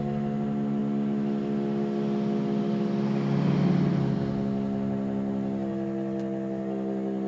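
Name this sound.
siren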